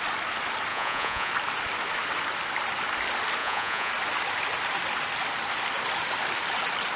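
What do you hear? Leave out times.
River water running steadily, a faint even rush of flowing water.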